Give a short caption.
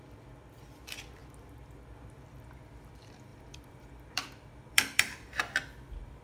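Chicken simmering in a pan of yellow coconut-milk broth, with scattered, irregular bubbling pops over a steady low hum.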